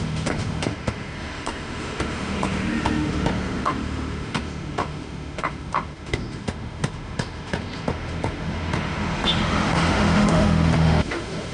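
A heavy knife blade chopping into a stick of soft wood braced on a wooden block, two or three sharp chops a second. A steady low hum in the background cuts off suddenly near the end.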